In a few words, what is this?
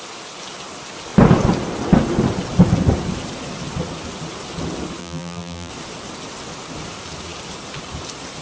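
thunderstorm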